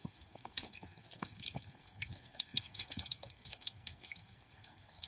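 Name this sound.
clicks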